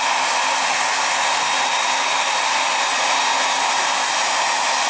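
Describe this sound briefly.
Handheld hair dryer running steadily on its hot setting, blowing onto a 3D printer's extruder assembly to soften hardened PLA: an even rush of air with a thin steady high whine.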